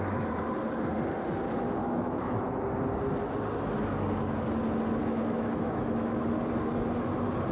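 Steady road and wind noise from an electric bike riding at speed in traffic, with a steady whining tone over it.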